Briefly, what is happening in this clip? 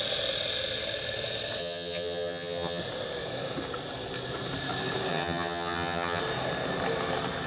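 Model locomotive running: the motor and gears of an HO brass Bowser 4-8-2 Mountain steam locomotive give a steady whine, with a few faint clicks of wheels on track.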